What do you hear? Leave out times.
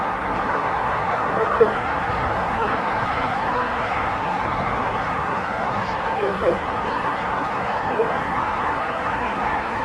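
Canada geese giving a handful of short, low calls, about six spread through the first two-thirds, over steady background noise.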